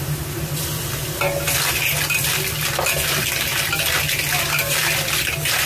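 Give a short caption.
Batik clams being stir-fried in a wok with a metal spatula: shells clattering and the spatula scraping and knocking the wok over a sizzle.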